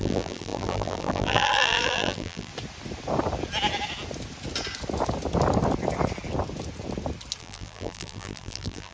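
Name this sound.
sheep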